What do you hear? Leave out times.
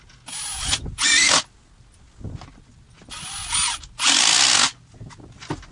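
Cordless impact driver driving four screws into a wooden railroad-tie block to fasten a pipe floor flange: each time a short run.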